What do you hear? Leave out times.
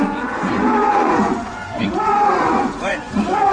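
Several cattle mooing over one another, one call following another with hardly a break.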